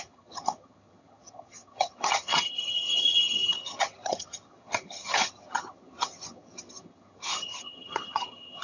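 A small cardboard box being opened by hand: quick crackles and clicks of the card flaps, with a drawn-out squeaky scrape of card sliding against card twice, once a little under two and a half seconds in and again near the end, as the inner box is pulled out of its sleeve.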